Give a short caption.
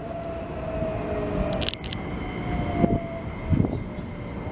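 Running noise of a Keikyu New 1000 series train heard from inside the car on its Toyo hybrid SiC VVVF inverter side: a thin inverter and traction-motor tone falls slowly in pitch over steady wheel and rail rumble.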